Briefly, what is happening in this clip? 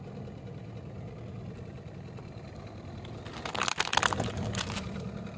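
A car tyre rolls over plastic toys and crushes them, giving several clusters of sharp cracking and crunching of breaking plastic. The car's engine idles steadily underneath.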